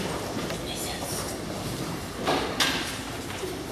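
A steady low rumble of room noise with a few short rustling hisses, the loudest about two and a half seconds in.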